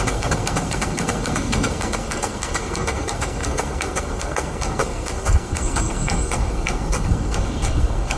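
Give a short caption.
Model steam beam engine running down.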